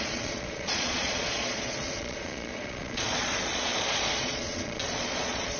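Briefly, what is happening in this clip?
Gravity-feed airbrush spraying grey surfacer.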